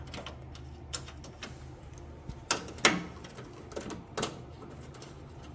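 Irregular metallic clicks and clinks of a socket ratchet and bolt being worked loose on a radiator mounting bracket, with a few sharper knocks around the middle.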